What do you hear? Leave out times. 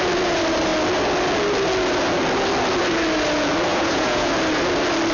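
Super 6000 stock cars' V8 engines running together on the circuit, several engine notes overlapping and wavering in pitch.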